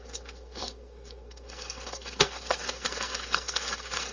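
A plastic shipping bag being handled and torn open, crinkling. Quiet at first, with a sharp tap about halfway through, then steady crinkling to the end.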